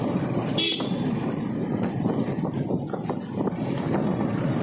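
Suzuki GS150R motorcycle's single-cylinder engine running under way, mixed with steady road and wind noise as the bike rides a rough road. There is a brief sharp rattle about a second in.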